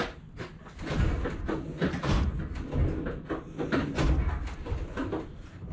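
Irregular knocks and clicks of a metal rolling tool chest being rummaged through: drawers sliding and tools clinking, with the loudest knocks about two and four seconds in.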